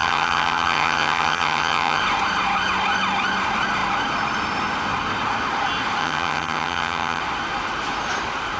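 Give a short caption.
Police car siren sounding on the move.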